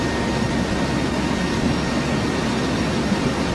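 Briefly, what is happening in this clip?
Steady drone of the HC-130 tanker's turboprop engines and slipstream, heard from inside the aircraft.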